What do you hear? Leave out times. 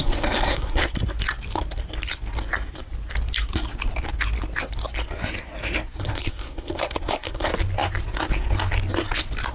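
Close-miked mouth sounds of a person eating fried kwetiau (flat rice noodles) with seafood: chewing with many irregular wet clicks and smacks.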